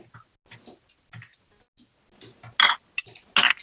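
Mostly quiet, with a few faint clinks and knocks of kitchenware being handled, the loudest two short ones near the end.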